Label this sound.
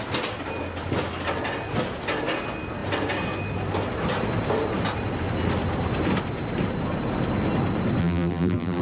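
roller coaster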